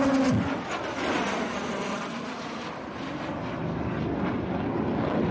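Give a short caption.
F-16 fighter jets flying past on low passes.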